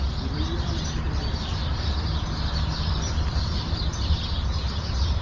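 Many small birds chirping continuously in a date palm grove, over a steady low rumble.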